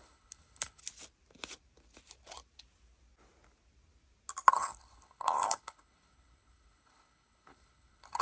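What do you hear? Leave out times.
Makeup applicators and containers handled over clear slime: a few separate bursts of small crisp clicks, taps and scrapes.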